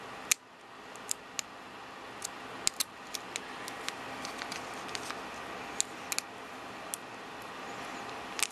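Foil Pokémon booster pack wrapper being slowly peeled open at its sealed seam by hand: scattered small crinkles and clicks over steady background noise, with a sharper click about half a second in and a quick flurry of crinkles near the end.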